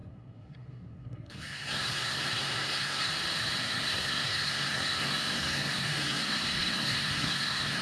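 Cordless drill spinning up about one and a half seconds in to a steady high whine as it bores a 1/16-inch hole for the torsion spring through an aluminium engine case casting, winding down near the end.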